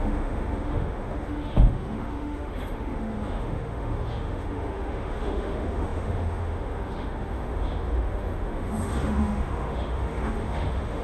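City street ambience: a steady low rumble of traffic, with one short thump about two seconds in and faint regular ticks.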